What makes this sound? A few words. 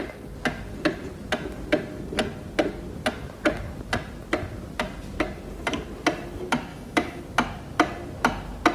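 mantel clock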